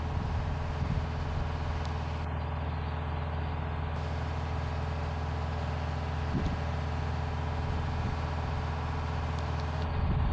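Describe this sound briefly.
Diesel engine of a rail ballast regulator running steadily as the machine travels along the track toward the listener: a low, even drone.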